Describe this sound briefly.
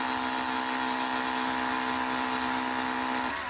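Ryobi 18V EZ Clean Power Cleaner's electric pump motor running on its high setting and spraying soap through the foam cannon attachment: a steady whine with the hiss of the spray.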